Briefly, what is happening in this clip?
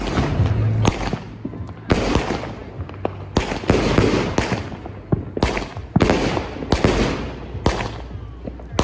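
Consumer aerial fireworks launching and bursting.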